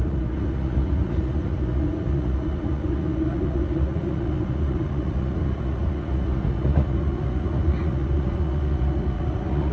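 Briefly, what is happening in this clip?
Interior of a moving SNCF Z 20500 double-deck electric train: a steady rumble of wheels on rail with a faint motor whine that rises slowly in pitch. A few knocks from the rails.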